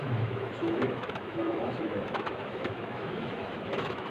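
Low, short cooing calls of a bird, a few times, over a faint murmur of voices in the room.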